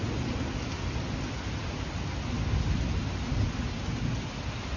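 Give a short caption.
Heavy thunderstorm: steady rain with a continuous low rumble of thunder underneath.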